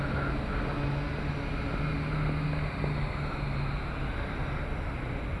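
Toy quadcopter motors and propellers running with a steady buzz and hiss, heard through a small onboard camera microphone; a low hum fades out about four seconds in.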